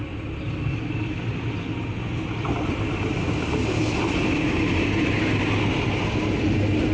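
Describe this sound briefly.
Red DB regional diesel multiple unit pulling into the station: a steady engine drone with wheel and rail noise, growing steadily louder as the train approaches and passes close by.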